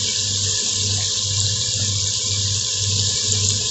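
Shakkar pare, diamonds of sweetened flour dough, deep-frying in hot oil in a kadai: a steady sizzling hiss.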